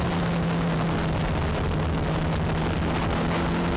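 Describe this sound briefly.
Open-wheel track car's engine pulling hard around a racetrack, recorded onboard. Its note climbs and drops as the revs change, under a loud rushing noise of wind on the microphone.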